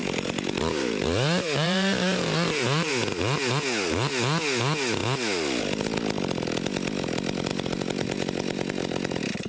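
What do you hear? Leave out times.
Chainsaw running under load while cutting through a large oak limb.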